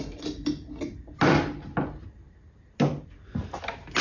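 Hands handling metal parts on a bench: the spool hub's retaining cap is unscrewed with small clicks, followed by a sharp knock about one and a half seconds in and a lighter one just after. A few more knocks come as a reel of MIG welding wire is picked up, and its plastic wrapping begins to crinkle near the end.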